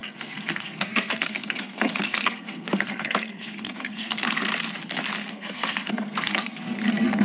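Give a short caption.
Blocks of dyed gym chalk crushed and crumbled by hand.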